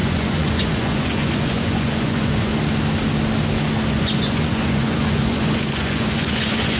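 Near quiet: faint dry rustling twice, about a second in and again near the end, with a few soft ticks, over a steady low hum from the recording.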